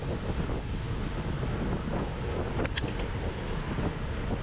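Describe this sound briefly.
Wind rushing over a GoPro action camera's microphone while it rides on a moving bicycle, a steady noise that stays the same level throughout.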